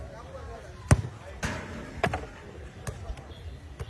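Soccer balls being kicked: several sharp thuds, the loudest about a second in.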